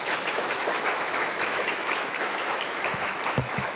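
Audience applauding steadily, many hands clapping at once, with a few low thumps a little after three seconds in.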